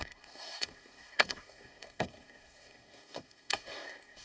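Scattered sharp knocks and thumps with bursts of rustling, from people moving about in a fishing boat and handling rods and gear.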